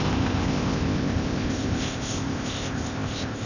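Sidewalk chalk scratching on rough asphalt pavement: a quick run of short, scratchy strokes from about two seconds in to near the end, as letters are written. Under it runs a steady low background hum.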